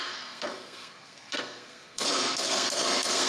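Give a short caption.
Hammer striking a metal bearing driver, tapping an axle repair bearing into the van's axle housing. The blows ring metallically.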